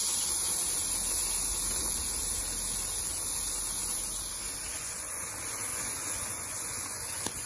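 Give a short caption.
Chicken and pork sizzling on a charcoal grill: a steady, even hiss.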